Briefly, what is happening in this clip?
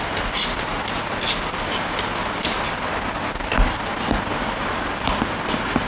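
Chalk writing on a chalkboard: scattered taps as the chalk meets the board, mixed with short scratching strokes.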